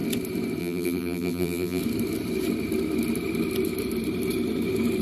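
Homemade Bedini generator's brushed fan motor running steadily at speed, a whir with a thin, steady high whine over it; the motor is spun up and running with no lamp load. A light click just under half a second in.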